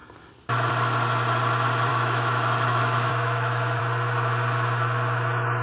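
Metal lathe running steadily, a constant machine hum with a strong low drone, coming in suddenly less than a second in.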